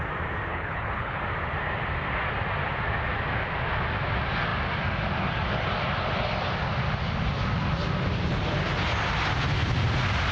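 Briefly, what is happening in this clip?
Rolls-Royce Trent 1000 turbofan engines of a Boeing 787-8 on landing approach.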